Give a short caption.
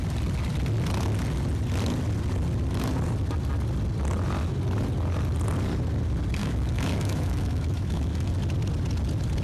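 A procession of cruiser and touring motorcycles riding past at low speed: a loud, steady, deep engine rumble from many bikes together.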